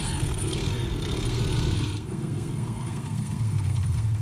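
Motorcycle engine of a passenger tricycle running under way, heard from inside the sidecar, a low pulsing engine note over road noise. A higher hiss drops away about two seconds in.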